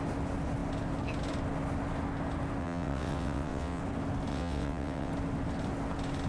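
Bus engine and tyre noise heard from inside the passenger cabin while driving along at steady speed: a continuous drone with one constant humming tone over a low rumble.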